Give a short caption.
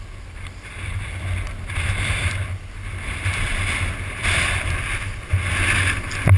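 Skis running through powder snow.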